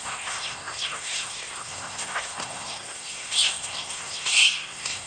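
Birds chirping now and then in the background, a few short high calls, over a faint steady high whine and the soft rustle of hands kneading leaves in a wet cloth.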